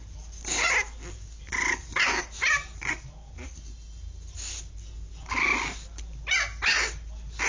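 A young puppy gives short, high barks and yips in irregular bursts, about ten of them, the loudest near the middle and near the end. This is a puppy's play-aggression, barking angrily at the adult dog.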